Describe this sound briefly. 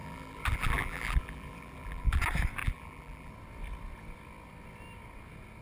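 Small outboard motor on a little flat-bottomed boat running steadily, its drone fading as the boat pulls away.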